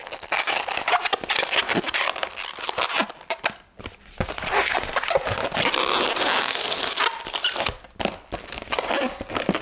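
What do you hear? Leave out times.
Latex modelling balloons being handled and twisted, their rubbing skins making a dense, crinkling noise broken by a few short pauses.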